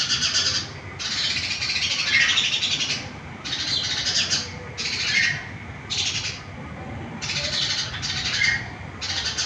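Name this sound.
house sparrow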